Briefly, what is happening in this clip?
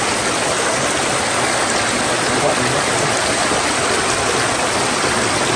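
Shallow rocky mountain stream rushing and splashing over stones in a small cascade, a steady full hiss of water.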